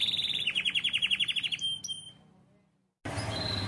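Domestic canary singing: a fast high trill that breaks into a quick run of evenly repeated notes, about fifteen a second, and fades out about two seconds in. After a brief dropout to silence, a few faint chirps follow near the end.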